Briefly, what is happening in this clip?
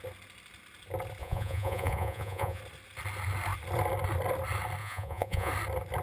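Paintball marker firing rapid strings of shots, three strings in all.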